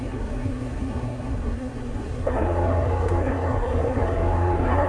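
Steady drone of a research ship's engines and deck machinery with a constant low hum; about two seconds in it gets suddenly louder and fuller.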